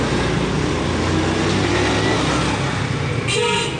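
Motorcycle engine running steadily while riding, with a brief, loud high-pitched tone about three and a half seconds in.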